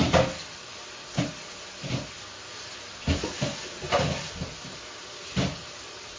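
A string of irregular knocks and clunks of kitchenware, such as a colander and dishes, being handled at the sink, over a faint steady hiss.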